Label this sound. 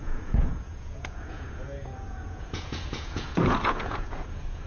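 paintball marker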